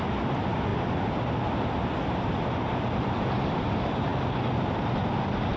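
Steady rushing background noise, unchanging throughout, with no distinct knocks or ball-in-glove pops standing out.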